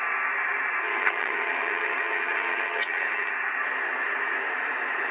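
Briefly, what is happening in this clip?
Steady hiss of an FM amateur-radio receiver tuned to 145.825 MHz, the ISS APRS downlink.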